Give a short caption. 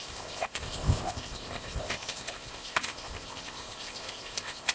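Irregular light knocks and clicks of hand work on a wooden bench being repaired, with birds chirping in the background.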